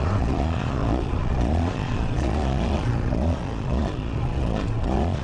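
Yamaha Raptor 700R sport quad's single-cylinder engine running under throttle on a bumpy sand track, its pitch rising and falling as the rider opens and closes the throttle.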